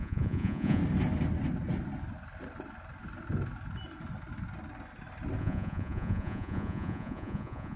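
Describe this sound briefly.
Diesel engine of a Farmtrac 45 tractor running as it tows a loaded trolley past close by, over a low, uneven rumble of road traffic.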